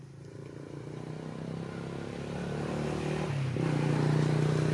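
A motor vehicle's engine running steadily and growing louder as it draws near, its note shifting about two-thirds of the way through.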